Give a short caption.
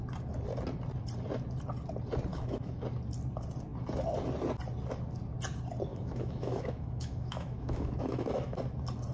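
Close-up crunching and chewing of refrozen powdery snow ice, heard through a clip-on microphone held right at the mouth: a steady run of small crunches.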